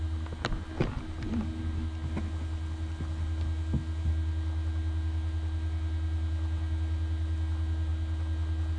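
Steady electrical mains hum on the recording, with a faint steady higher tone over it and a single click about half a second in.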